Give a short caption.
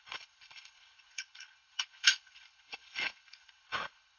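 A few sharp, separate plastic clicks from handling a Kydex knife sheath and its strap fittings.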